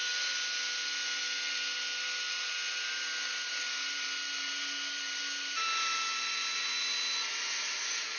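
DeWalt track saw (plunge-cut circular saw) spinning up and ripping a long straight cut along a board, shaving off the board's crown: a steady high whine that rises to speed at the start and dips slightly in pitch about five and a half seconds in.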